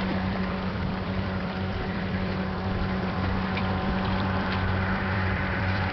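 The tugboat Manitou's engine droning steadily as it pushes a barge, a low, even hum with steady overtones over a haze of wind and water noise.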